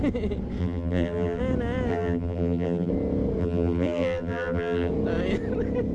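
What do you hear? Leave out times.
Aprilia RS660 parallel-twin engine running under way at road speed, with wind rushing past the microphone.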